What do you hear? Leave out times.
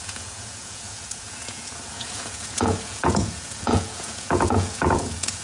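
Oil sizzling steadily under a slab of bánh chưng (sticky rice cake) pan-frying to a crisp crust.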